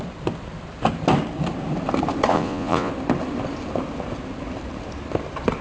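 Irregular sharp knocks and taps, about a dozen, the loudest about a second in.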